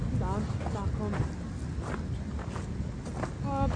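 A few short voice sounds over a steady low outdoor rumble on a handheld phone's microphone.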